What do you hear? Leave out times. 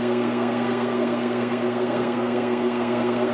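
Precision Matthews PM1236T metal lathe running steadily while turning a titanium ring on a mandrel.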